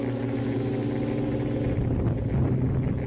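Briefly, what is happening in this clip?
Drone's electric motors and propellers running in flight, a loud steady hum whose pitch wavers slightly as the speed changes, heard close up from the phone carried on the drone.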